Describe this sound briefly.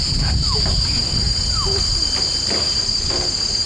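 Steady high-pitched drone of rainforest insects.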